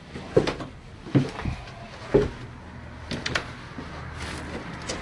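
Footsteps on old wooden floorboards: about six dull, uneven thuds roughly a second apart.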